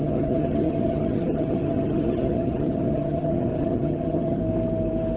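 JCB 535 Loadall telehandler running and turning, heard from inside its cab: a steady diesel engine drone with a steady high whine over it that stops near the end.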